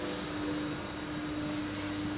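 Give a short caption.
STS DME01 electric drum mixer running, turning a clamped 200-litre steel drum end over end.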